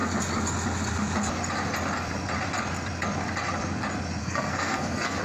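Hitachi Zaxis 200 excavator's diesel engine running steadily with a low hum while the machine swings its log grapple from the truck to the log pile.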